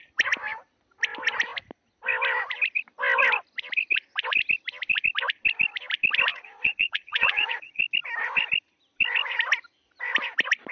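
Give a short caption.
Quail (batair) calling over and over in quick runs of short, harsh notes, with brief pauses between the runs.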